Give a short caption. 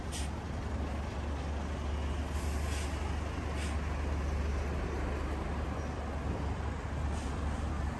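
Street traffic with a heavy vehicle's engine running in a steady low rumble, and a few short air-brake hisses.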